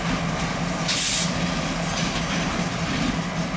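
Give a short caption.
Diesel freight locomotives running light at low speed.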